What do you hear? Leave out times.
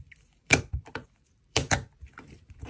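Slime being pressed and squeezed by hand.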